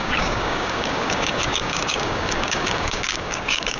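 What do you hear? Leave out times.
Steel skewers clicking and clinking as they are worked through blocks of beef and handled over a metal plate.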